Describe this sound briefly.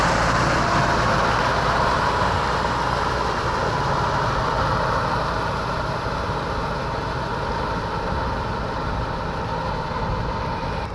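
Kubota MU5501 4WD tractor's diesel engine working steadily under load as it drives a rotavator through deep paddy mud.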